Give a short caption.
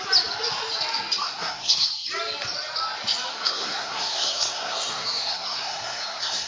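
Basketball game play on a hardwood gym floor: the ball bouncing and hitting the floor, with the voices of players and spectators echoing in the large hall.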